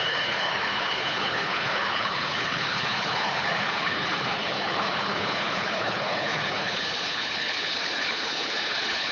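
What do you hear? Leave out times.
Pratt & Whitney JT8D turbofans of Boeing 727 and 737 airliners running while the aircraft move on the ground. The jet noise is loud and steady, with a high, steady whine over it.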